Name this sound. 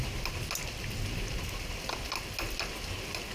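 ratchet wrench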